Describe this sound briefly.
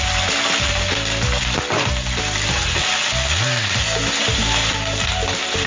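Canned button mushrooms sizzling in hot oil and fried garlic in a nonstick frying pan.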